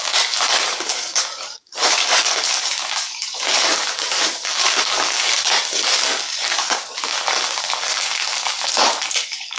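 Plastic mailer package being crinkled, pulled and torn open by hand: continuous crackling rustle with sharp snaps, pausing briefly about one and a half seconds in.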